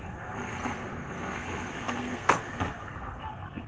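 Battery-powered Nerf blaster's motor whirring steadily, with a sharp click about two and a half seconds in and a fainter one just after.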